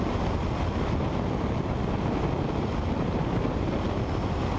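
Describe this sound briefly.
Cessna 172 at takeoff power during its takeoff roll and climb-out, with the engine and propeller drone buried under heavy wind rush on the microphone.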